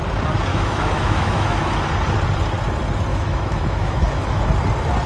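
A road vehicle running steadily, with a low engine rumble under a constant wash of road noise.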